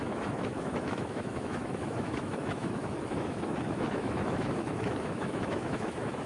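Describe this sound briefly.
Steady, loud wind rush on the microphone of a moving vehicle, over the running engines of motorbikes and three-wheelers travelling together.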